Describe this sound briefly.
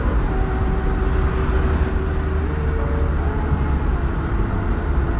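Car engine and road noise heard from inside the cabin while cruising on a highway, with a steady low drone.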